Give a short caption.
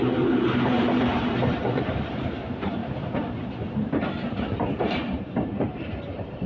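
Passenger coaches rolling slowly past as an express train pulls into a station, the wheels clacking irregularly over rail joints.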